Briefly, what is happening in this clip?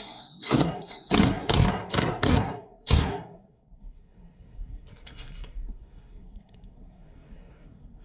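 Cordless driver sinking a wood screw into a pine board.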